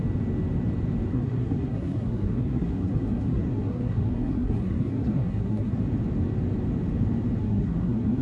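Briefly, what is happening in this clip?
Cabin noise inside an Airbus A321neo taxiing slowly to its stand: a steady low rumble of the Pratt & Whitney geared turbofans at idle with air-conditioning hiss and a faint steady whine.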